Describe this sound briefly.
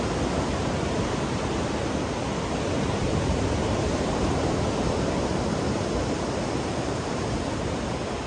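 Ocean surf washing onto a sandy beach.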